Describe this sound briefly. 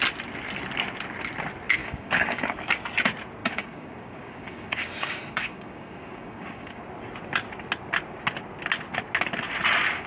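Things being handled close by: scattered sharp clicks and knocks, with stretches of rustling.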